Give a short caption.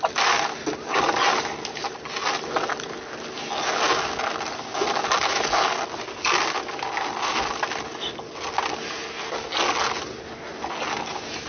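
Hands squeezing and crumbling damp chunks of sand and dirt in a plastic tub: a run of irregular gritty crunches and crumbles, with bits falling back into the tub.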